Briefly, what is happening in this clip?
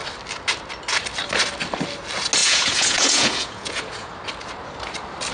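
Sword and shield blows in a reenactment sparring bout.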